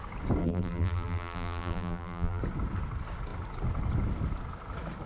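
Wind buffeting the microphone over water lapping and slapping against a small boat's hull, with a faint steady tone underneath.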